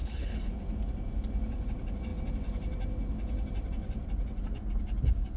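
Steady low rumble of a truck's engine and tyres heard from inside the cab while towing a camper at low speed. A single low clunk comes about five seconds in, of the kind the Reese Dual Cam sway-control hitch makes.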